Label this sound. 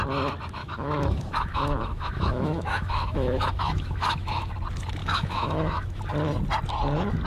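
duck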